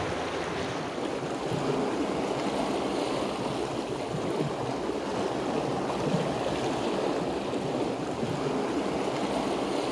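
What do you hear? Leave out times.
Steady wash of sea waves on a rocky shore.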